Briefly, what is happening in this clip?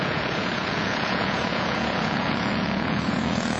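A pack of Senior Honda quarter midget race cars racing around the oval, their small single-cylinder four-stroke Honda engines buzzing together in a steady, loud drone.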